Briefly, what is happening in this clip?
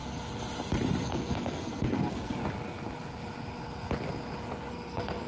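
Low rumble of a self-propelled track maintenance machine on the rails.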